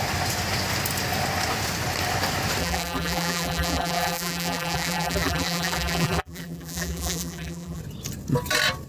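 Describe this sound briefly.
Steady rain falling on wet ground for most of the stretch.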